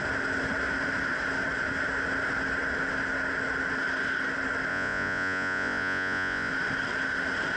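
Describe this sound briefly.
Jet ski engine running steadily under way, a constant hum over rushing water and wind.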